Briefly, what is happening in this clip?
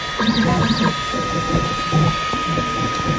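Ultimaker 3 Extended 3D printer running: its motors whir in short, uneven moves.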